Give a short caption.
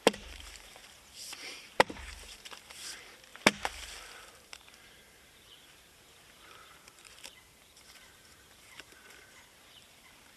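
Felling axe chopping roots off a robinia log.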